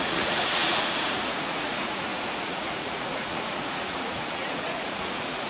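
Atlantic surf surging into a narrow rock crevice. Spray hisses loudest about half a second in, then the water keeps up a steady churning rush.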